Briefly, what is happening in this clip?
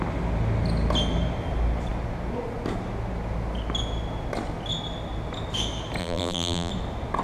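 Tennis ball being struck by rackets and bouncing on the court during a rally: sharp knocks at irregular intervals over a steady low rumble.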